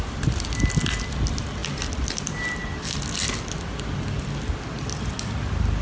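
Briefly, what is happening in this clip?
A metal spoon clicking and scraping against a metal serving plate as fried fish is broken apart, with a couple of short ringing clinks, over a faint low hum.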